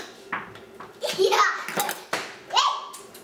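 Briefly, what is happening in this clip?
Water splashing and sloshing, with scattered knocks, as ears of corn go into boiling water in an electric pressure cooker's inner pot.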